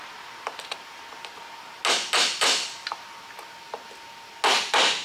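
Light tapping with a hand tool on a car's metal drip rail molding, working it off the roof gutter's lip. A few soft clicks come first, then three taps about two seconds in and about four more near the end; the speaker calls it not even tapping hard.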